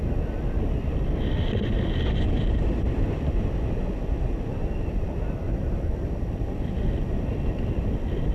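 Wind buffeting the microphone of a camera carried through the air on a tandem paraglider in flight, a steady low rush, with one short knock about one and a half seconds in.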